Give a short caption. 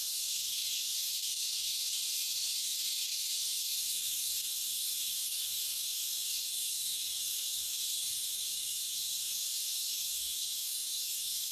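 Steady, even hiss of steam escaping from a lidded aluminium pot on the heat.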